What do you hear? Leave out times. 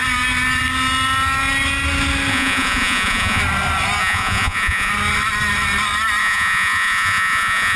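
A 100cc two-stroke racing kart engine at full race pace, heard onboard: its pitch climbs along each straight and drops sharply into each corner, over and over, all lap long.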